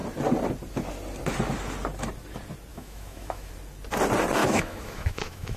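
Large cardboard model box being handled and set back on a shop shelf: faint rustling and light knocks, with a louder scraping rustle about three and a half seconds in and a sharp click soon after.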